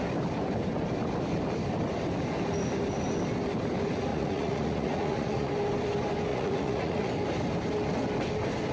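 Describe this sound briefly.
Steady loud rumble and clatter of steel wheels on rails as an EMU local and a freight train of covered wagons run side by side, heard from the EMU's open doorway.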